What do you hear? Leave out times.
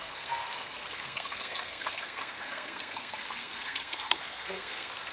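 Water splashing and trickling as polar bears wade and swim in their pool.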